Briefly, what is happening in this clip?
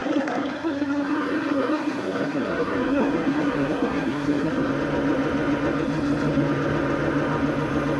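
Chinese mini lathe running steadily with a motor hum, a boring tool cutting inside a small metal part.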